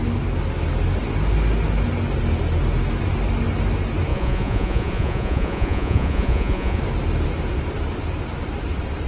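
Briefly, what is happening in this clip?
Cabin sound of a Scania K320UB city bus running, with a steady low rumble from its Scania DC9 diesel engine and drivetrain that swells and eases a little.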